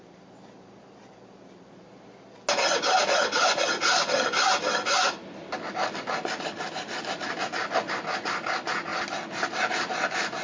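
Hand sanding: a sanding block rubbed in fast back-and-forth strokes over Bondo body filler on a wooden rifle stock. The strokes start about three seconds in after a quiet stretch, stop briefly halfway through, then go on a little softer.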